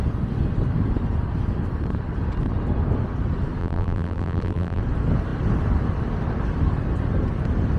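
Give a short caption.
Wind buffeting the microphone: a steady, flickering low rumble with no distinct events.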